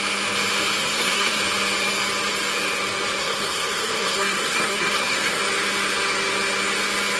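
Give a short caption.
Single-serve blender running steadily, blending a green smoothie of leafy greens, avocado and coconut water. A few light knocks come first.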